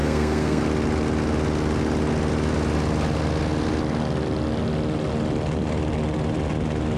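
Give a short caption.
Waco biplane's radial engine and propeller running steadily at high power through the takeoff run.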